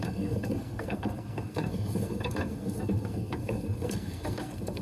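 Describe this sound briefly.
Hand-cranked trailer tongue jack being wound, its gears clicking steadily as the jack lowers its wheel to the ground and lifts the trailer tongue off the hitch ball.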